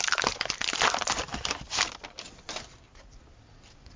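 A trading-card pack wrapper crinkling as it is handled and torn open, dense crackling for about three seconds, then quieter with a few light taps.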